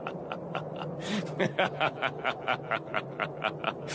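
A person's quiet, breathy laughter: a run of short puffs at about four to five a second, growing louder about one and a half seconds in.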